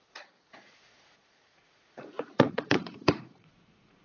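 A quick run of sharp knocks and clicks, about seven in just over a second, starting a little past two seconds in, after two faint taps earlier on.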